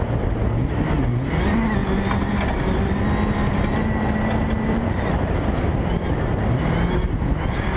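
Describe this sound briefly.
Rally car engine running hard at speed, its pitch rising and falling again and again with the revs, over a constant rush of tyre, gravel and wind noise.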